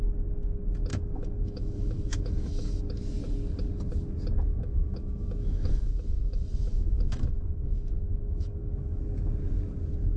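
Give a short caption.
Cabin sound of a 2020 Chrysler Pacifica Hybrid driving slowly: a steady low road-and-tyre rumble with a constant hum from the hybrid drivetrain's motor.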